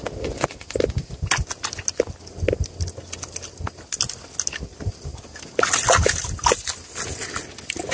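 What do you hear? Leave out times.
Toulouse and Emden geese bathing in shallow water, splashing. Several bursts of splashing.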